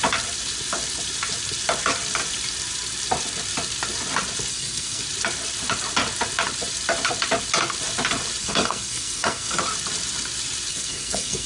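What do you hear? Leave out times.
Metal slotted spoon stirring thick cooked grits in a stainless steel pan, clinking and scraping against the pan at irregular intervals over a steady faint hiss.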